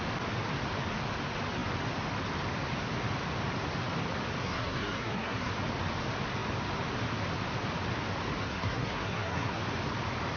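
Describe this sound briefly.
Steady, unbroken rushing noise at an even loud level, with no distinct events.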